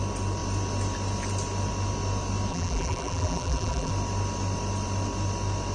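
Steady low electrical hum with a thin, steady high tone above it and an even hiss. A few faint ticks.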